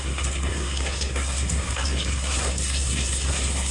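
Hot cooking oil in a deep pot sizzling and crackling as a floured piece of chicken goes into it, with a steady low hum underneath.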